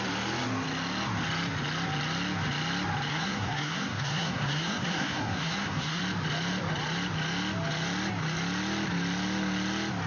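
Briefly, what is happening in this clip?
Fox-body Ford Mustang doing a burnout. The engine is held at high revs.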